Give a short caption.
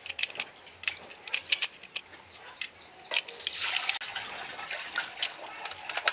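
Irregular plastic clicks and rattles as toy bullet-shaped cartridges are pressed one by one into a toy M16's plastic magazine.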